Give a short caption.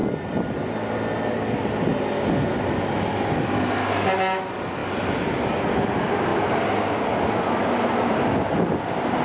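Rubber-tyred elevated metro train of Taipei's Wenhu line running along the concrete guideway, mixed with steady road traffic and buses.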